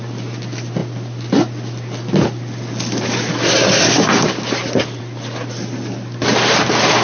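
A shipping package being opened by hand: a few sharp knocks and clicks, then bouts of tearing and crinkling packaging.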